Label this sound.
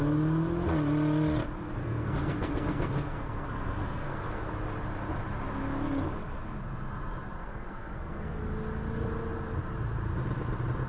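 car engine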